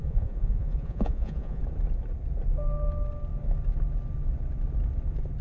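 Jeep driving slowly over a rough dirt track, heard from inside the cab: a steady low rumble of engine and tyres, with a single sharp knock about a second in.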